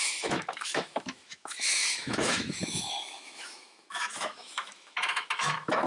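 Irregular rustling, scraping and clunks as a car's trunk is released and lifted open, with a low thud about two seconds in.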